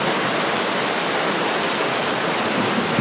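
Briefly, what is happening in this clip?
Steady rain with low rumbles of thunder.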